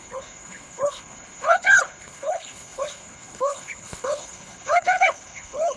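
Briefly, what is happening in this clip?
A small dog whining and yelping over and over in short, high, rising-and-falling cries, some in quick runs of three or four, over a steady high buzz of insects.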